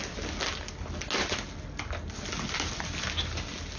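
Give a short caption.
Plastic shipping mailer crinkling and rustling as it is cut open and a cardboard box is worked out of it.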